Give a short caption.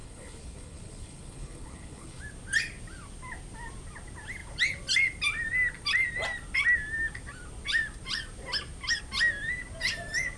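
Young puppies yelping and whining.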